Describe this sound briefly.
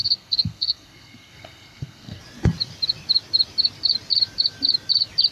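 Black francolin chick peeping.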